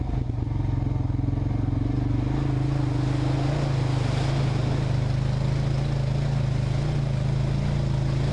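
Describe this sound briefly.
ATV engine running steadily at an even pitch as it drives through a flooded, muddy trail.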